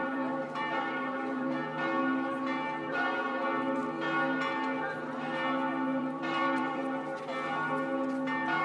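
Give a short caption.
Several church bells pealing together, their strikes overlapping and ringing on in a continuous peal of different pitches.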